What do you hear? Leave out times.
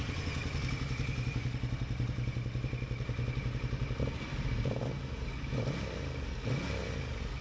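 L-twin motorcycle engine idling steadily with an even, fast low pulse, running properly with both oxygen sensors reading alike.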